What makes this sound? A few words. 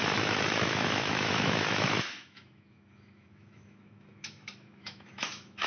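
impact wrench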